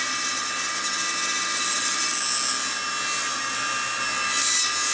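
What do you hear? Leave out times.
Table saw running and ripping walnut boards, the blade cutting steadily through the wood over a constant motor hum.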